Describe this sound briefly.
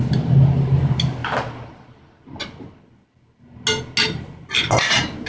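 Metal serving utensils clinking and scraping against glass platters, a stainless steel bowl and plastic plates as food is served.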